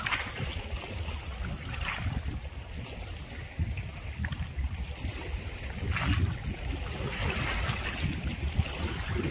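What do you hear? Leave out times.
Wind buffeting the microphone as a steady low rumble.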